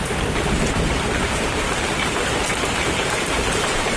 Soundscapes > Nature
Rain-Thunder June 6, 2025
Another from my front porch. Zoom H4n.
thunder, field-recording, Storm